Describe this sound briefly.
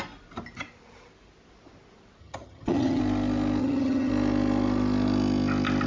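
A few clicks and knocks.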